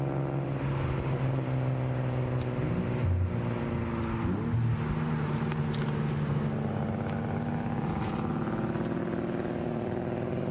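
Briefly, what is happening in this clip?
Infiniti G37S convertible's 3.7-litre V6 engine heard from the passenger seat, pulling through the bends. Its pitch drops and climbs again several times.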